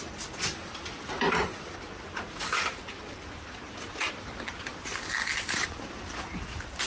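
Green plantains being peeled by hand: short, irregular scrapes and snaps as the tough green skin is cut and pulled away, the loudest about one and a half seconds in.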